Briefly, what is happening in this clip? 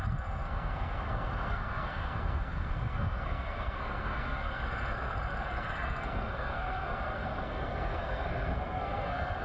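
Airbus A321neo jet airliner's twin turbofan engines at take-off thrust: a steady, loud jet noise with a deep rumble as it rolls down the runway, lifts off and climbs away.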